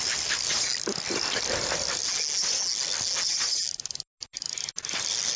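Fishing reel being cranked: a steady mechanical whirr with light clicking, cut by a few short dead gaps near the end.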